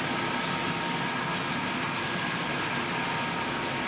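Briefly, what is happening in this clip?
Machinery of a puffed corn snack extrusion production line running: a loud, steady drone with a constant high whine on top, unchanging throughout.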